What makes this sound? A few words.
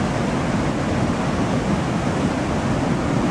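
sluice gate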